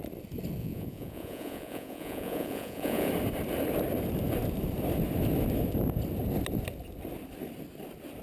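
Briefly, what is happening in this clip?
Wind rushing over the microphone of a camera worn by a downhill skier, mixed with skis scraping over packed snow. The rushing swells and eases with each turn, and a few sharp clicks come through.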